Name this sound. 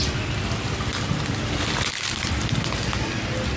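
bird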